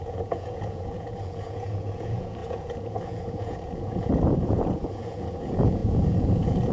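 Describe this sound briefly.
Mountain bike ridden fast down a bumpy dirt trail.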